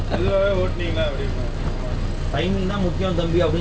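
Steady low drone of a coach's diesel engine heard from inside the driver's cab, under people talking.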